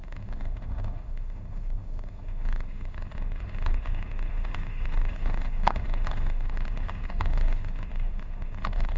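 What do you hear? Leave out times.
Car driving slowly along a dirt road: a steady low rumble of engine and tyres on loose earth.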